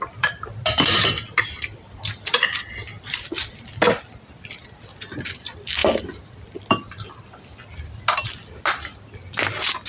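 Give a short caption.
Metal spoons clinking and scraping against plates and a bowl while people eat, in irregular short taps.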